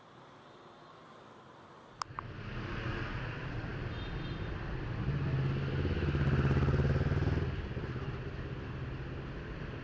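A sharp click, then loud low-pitched street-traffic rumble with motorbike engines, swelling to its loudest about five and a half seconds in and easing off after a couple of seconds.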